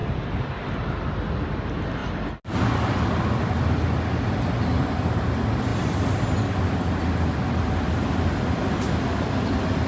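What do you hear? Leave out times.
Road traffic on a city street.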